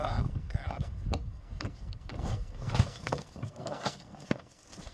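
Knocks, scrapes and crunches as a snow-covered plastic rubbish bin is opened: the cord is unhooked and the lid is pulled off, with packed snow crunching and the plastic knocking in sharp, irregular clicks.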